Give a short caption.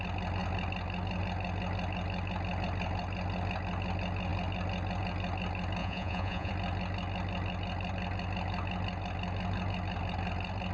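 Ford V8 idling steadily through dual tailpipes. The engine has just been started after sitting unused for a long time and is still cold, with white vapour puffing from the pipes.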